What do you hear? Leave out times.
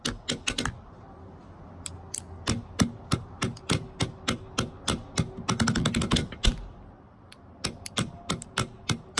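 Thin wooden sticks drumming on a hard plastic flying disc: sharp, clicky taps in uneven runs.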